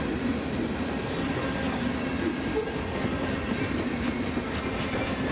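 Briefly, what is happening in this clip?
Freight cars rolling past at close range: steel wheels clicking over rail joints over a steady rumble and rattle of the passing train.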